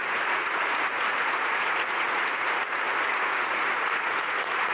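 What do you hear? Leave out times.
Audience applauding steadily throughout.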